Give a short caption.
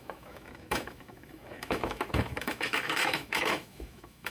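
Irregular plastic clicks and clacks as a hand grips and moves the carry handle on top of a portable television's plastic cabinet.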